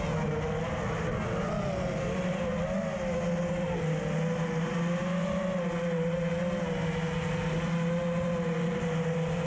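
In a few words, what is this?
drone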